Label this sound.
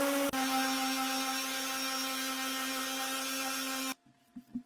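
orbital sander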